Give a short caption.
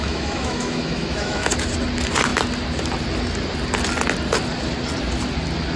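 A plastic courier mailer crinkling and rustling in irregular bursts as a cardboard-wrapped parcel is handled and pulled out of it, with cardboard scraping.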